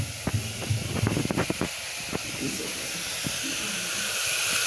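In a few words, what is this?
mortar and pestle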